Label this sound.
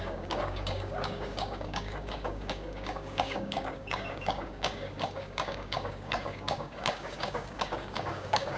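horse hooves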